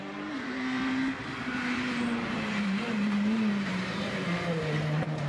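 Rally car engines revving hard as the cars pass at speed on a tarmac stage, the pitch climbing and dropping with each gear change, with a quick drop and blip near the end.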